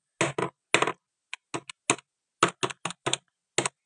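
Keys of a Casio MJ-120 series desktop calculator being pressed: an uneven run of about fifteen short plastic clicks.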